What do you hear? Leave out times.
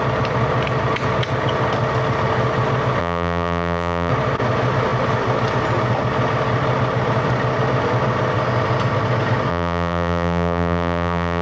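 Engine idling steadily.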